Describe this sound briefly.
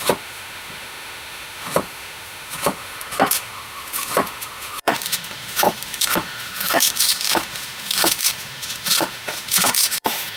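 Kitchen knife chopping onion on a thick wooden chopping board.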